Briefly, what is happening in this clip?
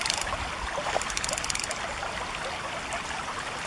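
Shallow river running over gravel, a steady babble of water.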